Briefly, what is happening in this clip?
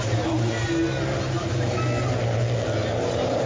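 Several Renault Clio rallycross race cars running hard on the circuit, their engines rising and falling in pitch as they race through the corners, over a continuous din of the field.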